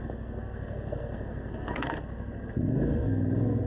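Yamaha Ténéré 700's parallel-twin engine running at low revs on a slow trail ride, then picking up sharply about three seconds in as the throttle opens. A brief clatter comes about halfway through.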